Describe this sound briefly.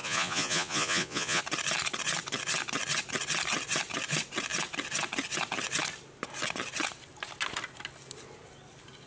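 Machete blade striking dry bamboo in single sharp knocks.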